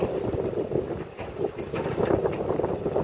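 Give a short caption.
Sumitomo SH210 hydraulic excavator's diesel engine running under load, its drone rising and falling as the machine dumps a bucket of soil into a dump truck and lifts its boom back up.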